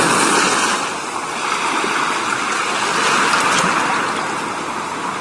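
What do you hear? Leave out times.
Ocean surf: waves washing in.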